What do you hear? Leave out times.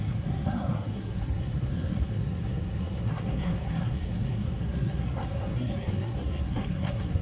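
Steady low rumble of a moving car heard from inside the cabin: engine and road noise while driving.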